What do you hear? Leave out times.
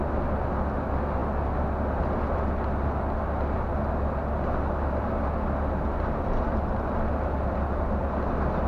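Scania coach cruising at highway speed, heard from inside the driver's cab.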